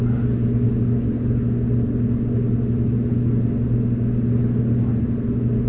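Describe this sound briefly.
Steady low hum throughout.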